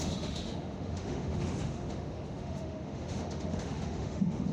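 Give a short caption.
Inside a CNG-powered NABI 45C-LFW city bus under way.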